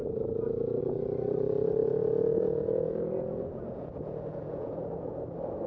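Engine of a passing motor vehicle accelerating, its note rising slowly in pitch for about three seconds before fading, over steady street-traffic noise.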